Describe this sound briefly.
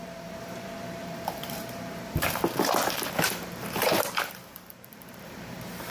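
Slime being squeezed and kneaded by hand.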